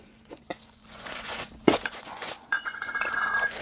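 Plastic bags crinkling and a metal Funko Soda can clinking as the figures are handled and unwrapped, with a few sharp clicks, the loudest about two seconds in. Near the end comes a short, thin, steady squeak.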